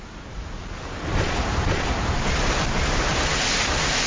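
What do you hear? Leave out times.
Recorded ocean surf.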